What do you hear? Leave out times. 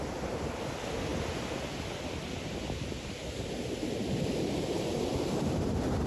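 Ocean surf: waves breaking and washing up the sand.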